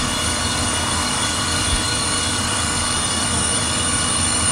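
DJI Avata 2 FPV drone's motors and propellers spinning steadily at idle with no throttle input: an even whirring hiss with faint high whining tones that does not rise or fall.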